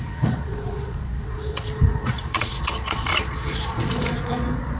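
Light clicks and taps from the plastic body of a Bosch angle grinder being turned over in the hands, with a quick run of four or five clicks about halfway through.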